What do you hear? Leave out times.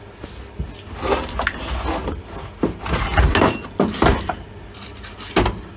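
A Stihl MS170 chainsaw's plastic body being handled, turned over and set down on a wooden workbench.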